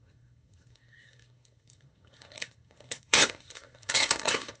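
Sheets of stickers crinkling and rustling as they are handled. Quiet at first, then a few sharp crinkles in the second half, the loudest about three and a half seconds in and again just after four seconds.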